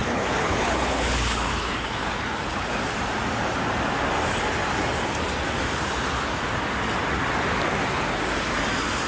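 Steady city street traffic noise, the hum of cars and trucks passing through an intersection, with a low rumble swelling about half a second in.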